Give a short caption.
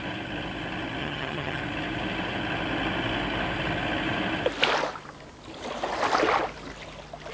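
Outboard motor of a Zodiac inflatable boat running steadily.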